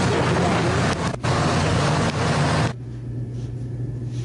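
Hitachi excavator working on a house demolition: a loud, steady engine rumble with a rush of noise. About three seconds in it cuts off abruptly, leaving a fainter, steady low hum.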